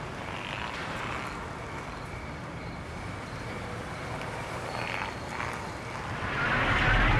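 Traffic noise: a steady outdoor rumble and hiss that swells louder near the end, as of a vehicle passing close.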